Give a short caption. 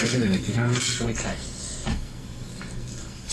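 Stainless steel dishes clinking as a steel bowl is tipped over steel plates to serve food.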